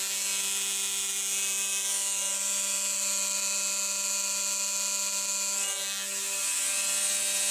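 Makita XRU11M1 18V brushless cordless string trimmer running free with no load: a steady motor whine with the hiss of the spinning nylon line. It winds down with falling pitch near the end.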